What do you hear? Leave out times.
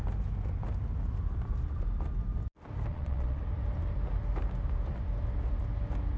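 Loud, steady low rumble of a city ambience, with the sound of distant traffic.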